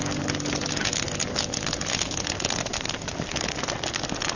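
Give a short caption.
Open fire crackling in a fireplace, with many sharp irregular pops and snaps over a steady hiss of flame.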